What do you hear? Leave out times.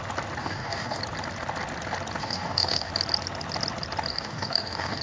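Many motorcycle engines running at low speed in a slow, crowded group ride.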